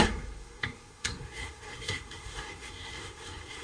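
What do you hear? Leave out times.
Clicks and light knocks of an AMD Wraith Spire cooler's spring-loaded mounting screws being tightened down onto a motherboard's backing plate, with faint rubbing of hands on the parts. A handful of sharp clicks come at uneven intervals.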